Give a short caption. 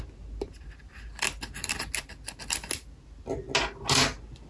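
Plastic packaging of a Rainbocorns Puppycorn Surprise toy capsule being handled and peeled open by hand: scattered clicks and crinkles, with a few longer tearing stretches.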